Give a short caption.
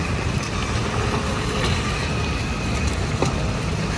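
Street noise: a steady low rumble like passing traffic.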